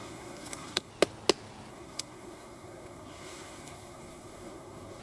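Four sharp clicks or snaps in quick succession, about half a second in, as a person settles into a camping hammock, over a steady background of evening bush ambience.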